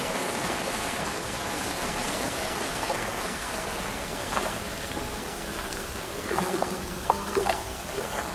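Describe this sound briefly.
Steady rushing of sea water, waves and wash, slowly fading.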